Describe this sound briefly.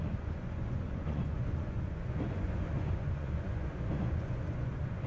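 Tosa Kuroshio Railway 9640-series diesel railcar running along the line: steady engine drone and wheel-on-rail noise.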